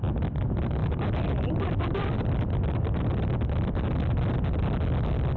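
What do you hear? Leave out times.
Loud, steady rush of wind buffeting the microphone of a camera moving along a road, mixed with the running noise of the vehicle carrying it.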